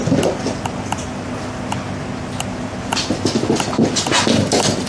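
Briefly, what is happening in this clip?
Cats' paws and claws scrabbling and thumping on a wooden floor as they chase a laser dot. The sound comes in short bursts of knocks and scrapes.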